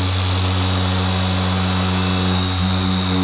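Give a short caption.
Griot's Garage G9 random orbital polisher running with a foam pad on a car's paint: a steady motor hum and whine.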